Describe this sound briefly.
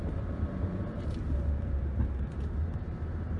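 Car driving slowly along a forest road: a steady low rumble of engine and tyres.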